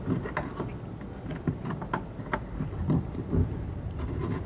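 Small metal clicks and taps, irregular and spaced out, from fingers turning a nut and washer onto a seat-bracket bolt through the cab floor.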